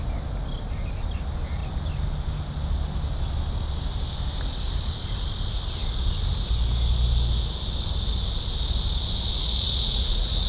1-4號生態埤塘, Taoyuan City - eco-park
eco-park, Cicadas, Birds, Traffic sound
Taoyuan City, Taiwan, 5 July 2017, ~17:00